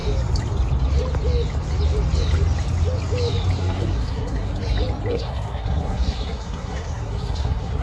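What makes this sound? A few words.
birds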